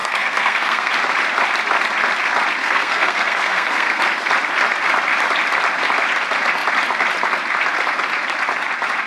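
A large audience applauding, many hands clapping in a dense, steady patter.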